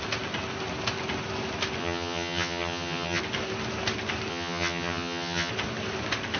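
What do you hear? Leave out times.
Square-bottom paper bag making machine running at speed.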